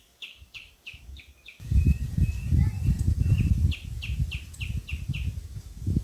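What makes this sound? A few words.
bird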